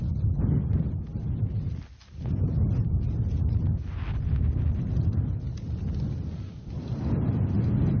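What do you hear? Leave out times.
Played-back recording presented as audio of a fatal bear attack.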